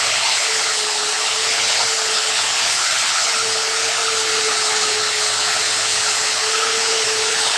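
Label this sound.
angle grinder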